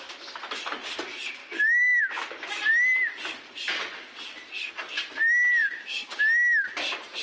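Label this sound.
whistling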